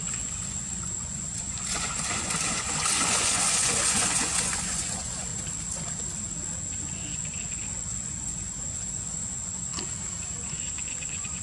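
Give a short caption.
Insects shrilling, one steady high-pitched tone over a low steady rumble, with faint short chirps now and then.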